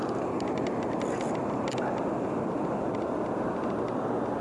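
Steady rush of water spilling from a dam into the tailwater pool, with a few faint clicks on top.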